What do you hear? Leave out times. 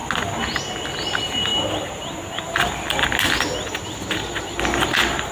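Small plastic 3×3 mini Rubik's cube being twisted by hand: irregular plastic clicks and scrapes as the layers are turned.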